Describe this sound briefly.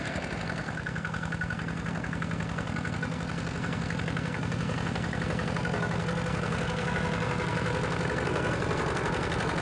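A two-wheel walking tractor's single-cylinder diesel engine runs steadily under load while pulling a disc plough through wet soil.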